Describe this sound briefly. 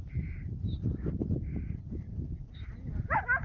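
Young Belgian Malinois bitch giving a few short, high-pitched whines while heeling close beside her handler, over a steady low rumble.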